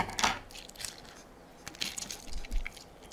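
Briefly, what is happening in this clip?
Small plastic beads and water beads being dropped onto and pressed into slime in a clear plastic tray: scattered clicks and crackly, rustling bursts.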